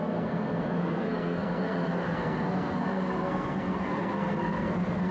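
Several 1300cc saloon stock cars racing in a pack, their engines blending into one steady, loud drone with no single car or impact standing out.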